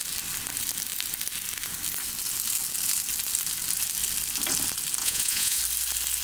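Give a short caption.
Breaded potato-salad ham cutlets shallow-frying in oil in a frying pan: a steady sizzling hiss with many small crackles and pops.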